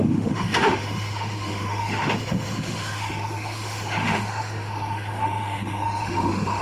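Diesel engines of a JCB 3DX backhoe loader and tractors running steadily, with scraping and a few sharp knocks as the backhoe digs and tips soil into a tractor trolley.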